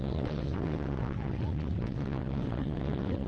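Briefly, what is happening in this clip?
Motorcycle engine running at highway speed.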